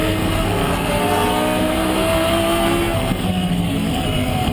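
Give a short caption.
Race car engine heard from inside the cockpit, pulling hard through the gears: the pitch climbs again and again and drops back at each upshift.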